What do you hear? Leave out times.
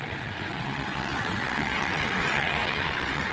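Steady hum of motor traffic, swelling and fading as vehicles pass.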